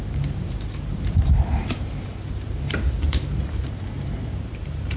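Hard plastic parts of a Transformers action figure clicking and knocking as the figure is handled. There is a soft knock, then a few sharp clicks, the loudest a little past the middle.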